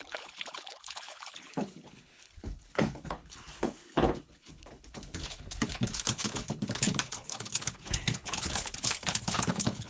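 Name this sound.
fishing reel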